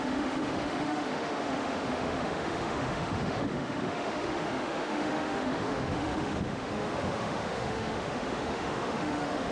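Steady, even hubbub of a crowd in a busy train station concourse, with no single voice standing out.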